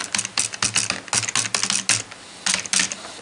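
Computer keyboard typing: a rapid, irregular run of about fifteen keystrokes as a password is entered, stopping about two and a half seconds in.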